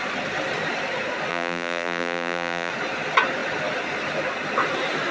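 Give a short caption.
JCB 3DX backhoe loader's diesel engine running steadily as the backhoe digs and lifts a bucket of soil.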